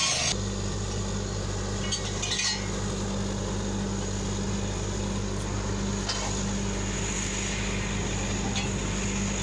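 Borehole drilling rig: the loud hiss of air blowing cuttings out of the hole cuts off about half a second in, leaving the rig's engine running steadily. A few light metal clinks come through over it.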